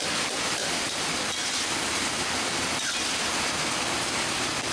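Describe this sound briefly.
Mutton karahi sizzling in steel woks over gas burners, with metal tongs and ladles clinking and scraping against the woks as the meat is stirred.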